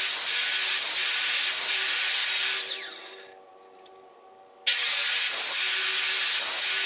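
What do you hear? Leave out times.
Sliding miter saw cutting notches into two clamped red oak gunwale strips.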